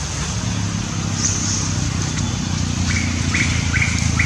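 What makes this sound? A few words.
bird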